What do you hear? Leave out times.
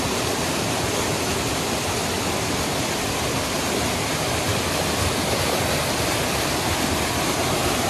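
Mountain stream rushing over rocks and small waterfalls into pools.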